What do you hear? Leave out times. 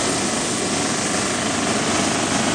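Engine of a ride-on road-marking machine running steadily with a fast, even chatter.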